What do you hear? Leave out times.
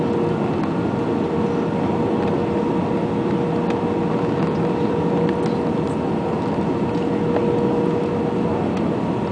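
Airbus A320 cabin noise during the descent toward landing, heard from a seat over the wing: a steady rumble of engine and airflow with a constant whine through it.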